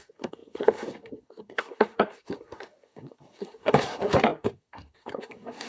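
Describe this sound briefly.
Hands handling plastic toys.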